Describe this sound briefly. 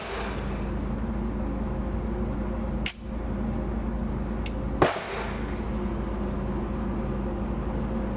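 Heckler & Koch USP .45 pistol fired one shot at a time: about a dozen sharp shots at uneven intervals, some in quick pairs, each with a brief echo off the range walls. A steady low hum runs underneath.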